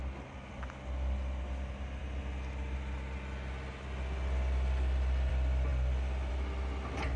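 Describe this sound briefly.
Amphibious swamp excavator's diesel engine running, rising and falling in level several times as the machine moves on its pontoon tracks.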